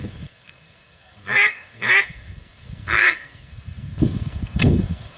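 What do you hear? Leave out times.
Duck quacks in the manner of a hen mallard.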